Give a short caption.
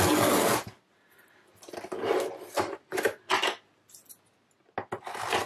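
Cardboard mailer box being handled on a table: turned over, set down and rubbed by hands, in several short scraping and rubbing bursts.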